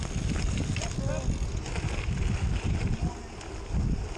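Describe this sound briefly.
Wind buffeting the handlebar-mounted camera's microphone while riding a Canyon Grail gravel bike on a dirt trail, mixed with the tyres rolling over dirt and leaves.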